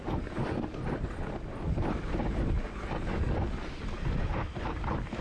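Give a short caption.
Mountain bike descending a dirt forest singletrack: continuous tyre and trail noise with the bike rattling over the rough ground, and wind buffeting the camera microphone.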